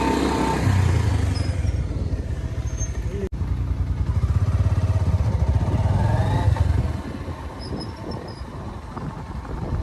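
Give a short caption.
Motorcycle running as it is ridden along a road, a loud low rumble that starts abruptly and jumps in level several times.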